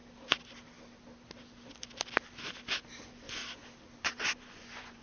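Siberian husky sniffing right at the microphone in a few short breathy snuffs, with several sharp clicks and knocks in between, over a steady faint hum.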